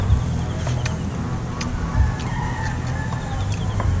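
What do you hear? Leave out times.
Roosters crowing in the distance over a low steady rumble, with a few sharp clinks of a metal spoon against a small jar.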